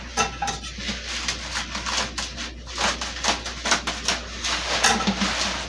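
Plastic bags and bubble wrap rustling and crinkling as they are pulled and cut off a packed bowl, with many small crackles throughout and the heaviest rustle right at the start.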